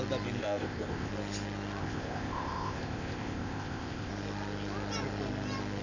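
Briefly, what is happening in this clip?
Steady electrical hum from the public-address system, with faint, distant voices of the gathering murmuring now and then beneath it.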